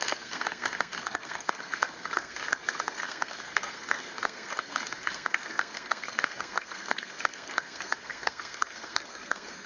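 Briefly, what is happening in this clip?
Audience applauding steadily, a dense patter of many hands with sharper, louder claps from hands close by.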